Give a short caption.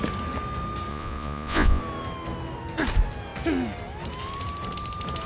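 Ambulance siren wailing slowly.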